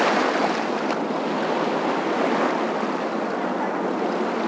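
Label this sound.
waves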